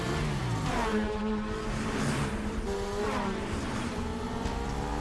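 Several sport motorcycle engines running hard at high speed. Their pitch climbs and drops as they rev and shift, with falling sweeps about a second in and again past three seconds.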